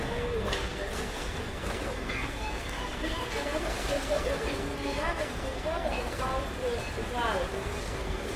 MAXIMA, Gėlių g., Ringaudai, Lithuania - Maxima mall interior
Recording of "Maxima" mall interior. Busy day with a lot of people shopping. Recorded with ZOOM H5.